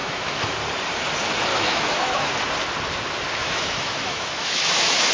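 Sea and wind noise, then about four and a half seconds in, a louder hiss of small waves breaking and washing up over a pebble beach.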